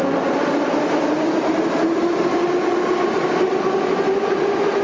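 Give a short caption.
Moscow Metro 81-717/714 train's traction motors whining on a station platform over steady wheel and rail rumble. The whine falls slowly in pitch as a train brakes into the station.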